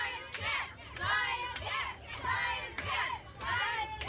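A group of children shouting together in a repeated rhythmic chant, one loud burst about every half second to second. A low rumble from the moving coach bus runs underneath.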